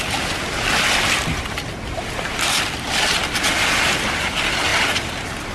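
Large fine-mesh nylon fishing net rustling and swishing as it is hauled and bunched up by hand, in repeated swishes with a sharper one about three seconds in.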